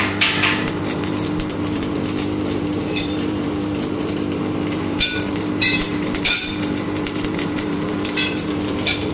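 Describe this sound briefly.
Stick (arc) welding on a steel frame.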